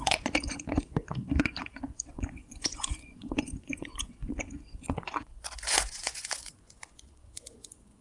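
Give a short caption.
Close-miked eating: chewing raw honeycomb with sticky, wet mouth sounds and repeated crunching bites of a crisp fried snack.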